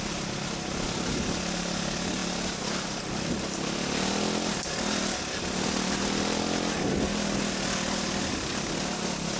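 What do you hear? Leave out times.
Off-road motorcycle engine running steadily while riding.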